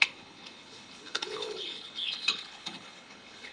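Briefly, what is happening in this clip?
Pigeons cooing, three low phrases, over faint high chirping of small birds, with a few sharp clicks.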